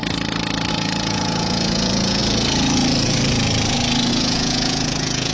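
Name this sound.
boat engine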